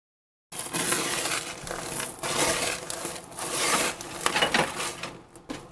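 Silicone spatula stirring and scraping baked granola on a foil-lined baking sheet: irregular crunchy rustling and crinkling. It starts about half a second in, after dead silence, and tapers off near the end.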